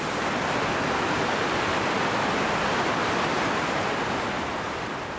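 Whitewater of a mountain stream cascading over granite boulders below a waterfall: a steady rush of water that swells about half a second in and eases off near the end.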